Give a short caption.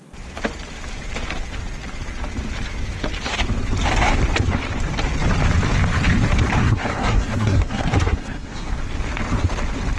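Mountain bike descending a rocky dirt trail, heard from an action camera mounted on the bike: wind noise on the microphone, with the tyres crunching and the bike rattling and clicking over rocks.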